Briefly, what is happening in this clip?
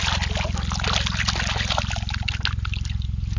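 Water splashing and dripping as a redfish is released by hand from a kayak.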